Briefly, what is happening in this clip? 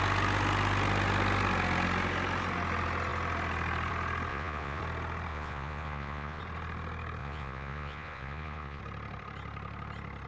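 Swaraj 744 tractor's diesel engine running under load as it drags a tillage implement over stony ground.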